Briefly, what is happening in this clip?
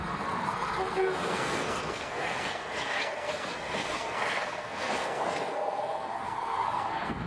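Amtrak passenger train of stainless-steel Amfleet coaches passing through at speed.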